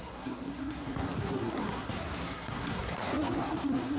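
Hoofbeats of a cantering horse on the sand footing of a riding arena, irregular low thuds, with a person laughing near the end.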